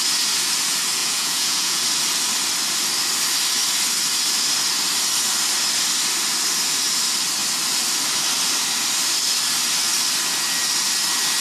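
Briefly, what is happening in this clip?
Swedish JAS 39 Gripen's Volvo RM12 turbofan idling on the ground: a steady rushing noise with a thin, constant high whine over it.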